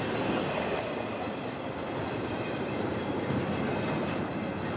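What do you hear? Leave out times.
Double-stack container cars of a Chicago & North Western freight rolling past close by: a steady rumble with rhythmic clicking over rail joints and several steady high ringing tones from the wheels.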